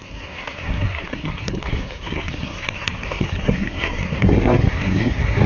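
Wind buffeting the microphone of a cyclist setting off on a bicycle, growing louder toward the end, with scattered light clicks and rattles.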